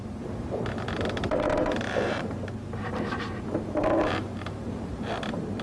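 Intermittent mechanical creaks and clatter, with two louder squealing creaks, one about one and a half seconds in and one about four seconds in.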